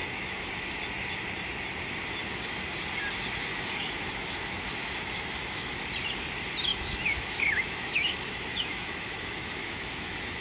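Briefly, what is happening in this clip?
Steady chorus of insects, a continuous high-pitched drone with a lower, fainter band that swells and fades, over a steady low background rumble.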